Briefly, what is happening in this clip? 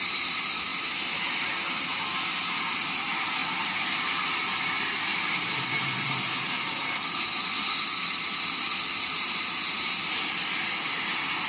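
Large vertical band saw running steadily as wooden boards are fed through it, the blade cutting timber with a continuous high hiss.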